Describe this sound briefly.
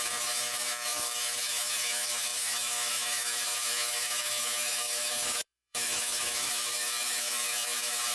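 High-voltage electric sparks arcing from a performer's hands, giving a loud, steady buzzing crackle like a rapid ratchet.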